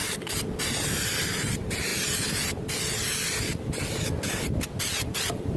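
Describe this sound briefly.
Aerosol can of copper- and zinc-rich weld-through primer spraying in many short hissing bursts onto a steel wheel-well patch panel.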